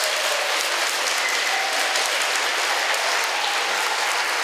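Audience of schoolchildren and adults applauding steadily.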